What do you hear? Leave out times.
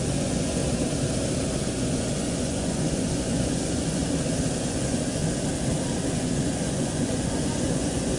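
Hot-air balloon's propane burner firing overhead, a loud steady rushing noise that starts suddenly and holds.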